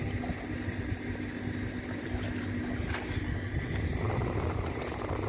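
Distant boat engine running steadily on the river, a continuous low drone.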